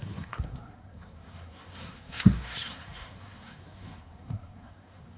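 A few soft, low thumps and a brief rustle, with the loudest thump about two seconds in.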